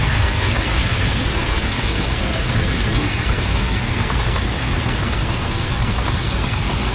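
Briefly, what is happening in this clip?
Long model freight train rolling past close by: a steady rushing clatter of many small wheels on the track.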